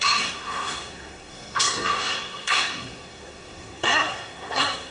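Dinner plates being set down on a table and knocking together: six sharp ringing clinks, coming in three pairs.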